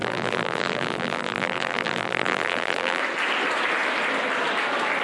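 Audience of schoolchildren applauding steadily after a dance performance.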